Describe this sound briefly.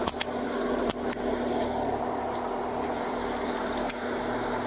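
Metal handcuffs ratcheting and clicking shut, with light metallic jangling, as they are put on a woman's wrists behind her back during an arrest.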